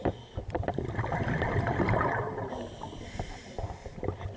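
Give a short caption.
Scuba diver's breathing heard underwater.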